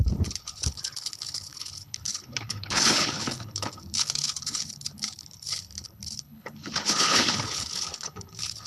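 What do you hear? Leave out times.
Small river pebbles clicking and rattling against one another as they are handled.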